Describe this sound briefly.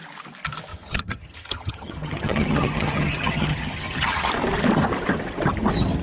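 Canoe being paddled down a creek: bouts of paddle strokes and splashing water, with a few sharp knocks, between short quiet pauses.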